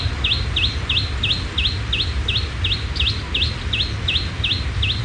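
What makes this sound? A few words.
train horn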